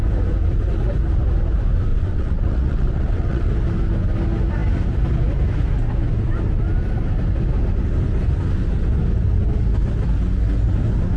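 Steady, loud city road traffic noise.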